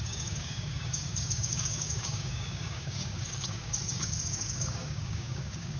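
Outdoor ambience: insects trilling in repeated short, high-pitched pulsing bursts over a steady low rumble.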